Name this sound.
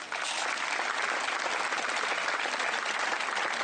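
crowd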